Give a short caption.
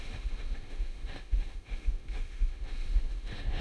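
Skis sliding and turning on snow.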